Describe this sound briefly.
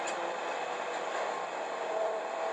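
1995 Plymouth Neon ACR's 2.0-litre SOHC four-cylinder engine, heard from inside the cabin, driven hard on a road course.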